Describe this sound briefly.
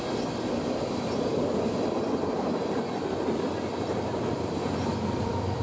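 Freight train's open-top hopper cars rolling past close by: a steady rumble with the clickety-clack of wheels over rail joints.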